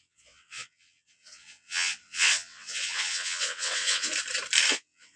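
Sandy soil scooped by hand and poured into a plastic toy dump truck's bed, making a gritty scraping and pouring sound: one short burst about half a second in, then steadily from about one and a half seconds in until just before the end.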